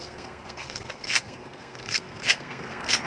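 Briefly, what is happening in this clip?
Dry coconut husk fibres being pulled and torn away by hand.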